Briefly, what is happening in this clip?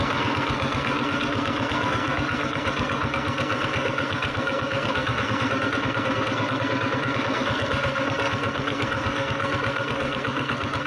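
Two-wheel hand tractor's single-cylinder diesel engine running steadily with an even, fast chugging beat while it ploughs wet paddy soil.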